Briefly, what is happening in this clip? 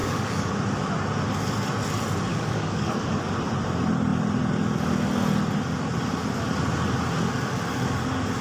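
Steady road traffic on a wide multi-lane road: cars, motorcycles and light trucks passing.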